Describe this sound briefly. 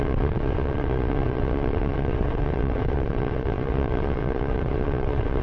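BMW R1150RT's air-cooled boxer twin engine running steadily at cruising speed, heard from the bike with wind and tyre noise.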